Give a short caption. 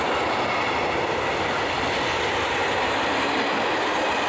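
Container flat wagons of a freight train rolling past close by: a loud, steady noise of steel wheels running over the rails, with faint steady ringing tones above it.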